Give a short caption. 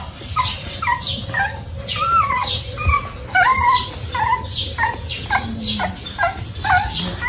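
Young puppies whimpering and squeaking as they suckle from their mother: a busy run of short, high, wavering squeals, one after another.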